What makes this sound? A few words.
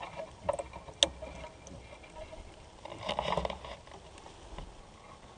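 rustling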